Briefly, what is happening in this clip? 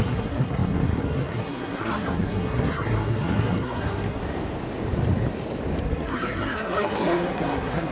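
Ocean surf breaking on a cobble beach, with wind buffeting the microphone.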